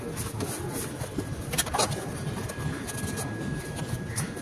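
Cloth rag rubbing and rustling as it wipes diesel-loosened grease and grime off a car's door-hinge pillar, with a couple of sharp clicks about two seconds in.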